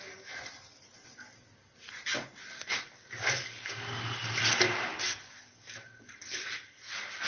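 A few light knocks and clinks of a wire frying strainer and steel plate being handled, with a soft rustle in the middle, as fried potato smileys are set down on a paper-lined plate.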